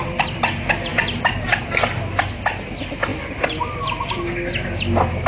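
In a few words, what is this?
chicken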